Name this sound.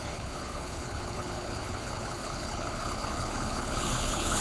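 bus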